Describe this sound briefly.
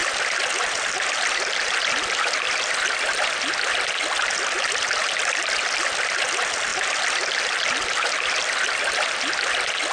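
Aquarium bubbles: a steady, dense bubbling of many small bubbles in water.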